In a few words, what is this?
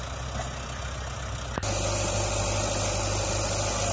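backhoe loader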